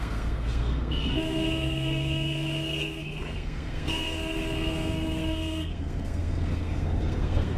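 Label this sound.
car horn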